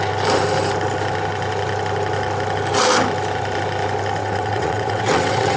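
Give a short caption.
Drill press running with a steady motor whine and hum while a twist bit drills holes in aluminium plate.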